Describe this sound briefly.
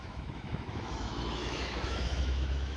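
Road traffic on a town street.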